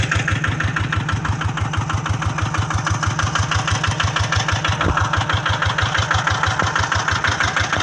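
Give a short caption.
Kubota RD85 single-cylinder diesel engine on a hand tractor, running unloaded with a steady, even chugging beat.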